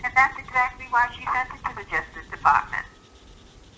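Speech only: a faint, thin voice coming through a telephone line, talking for about three seconds and then stopping, leaving only line hiss.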